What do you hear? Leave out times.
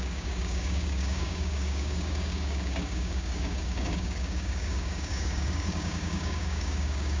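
1965 Dodge A-100's 318 V8 running steadily, heard from inside the cab, a low, even engine sound.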